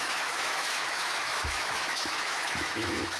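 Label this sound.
applause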